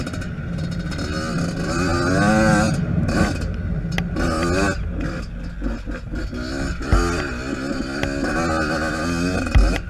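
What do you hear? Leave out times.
Two-stroke dirt bike engine revving up and falling back again and again while riding off-road.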